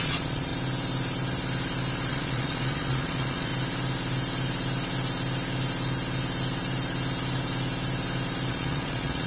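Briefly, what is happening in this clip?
Airbrush spraying paint onto a motorcycle wheel: a steady airy hiss over a low hum.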